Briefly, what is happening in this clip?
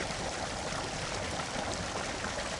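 Steady ambient sound of a stream's running water.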